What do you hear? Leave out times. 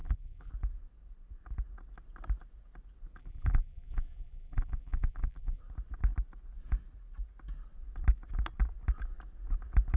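Mountain bike ridden over rock slabs and a rooty forest trail, heard through a GoPro Hero 3: a constant clatter of knocks and rattles from the tyres and bike over the rough ground, with a low wind rumble on the microphone.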